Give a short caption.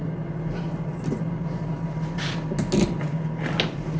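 Plastic and metal parts of a Poulan Pro chainsaw being handled and taken apart on a workbench: a scatter of light clicks and knocks.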